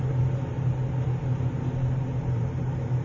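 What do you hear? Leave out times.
Smoking machine's fan running with a steady low hum.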